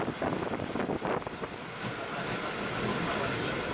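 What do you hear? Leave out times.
Inside a moving bus: steady engine and road noise.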